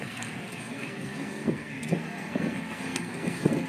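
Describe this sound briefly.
Outboard motor running steadily as the boat moves, with wind on the microphone.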